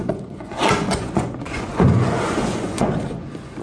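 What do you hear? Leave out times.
Laptop packaging being unpacked by hand: cardboard knocking and scraping.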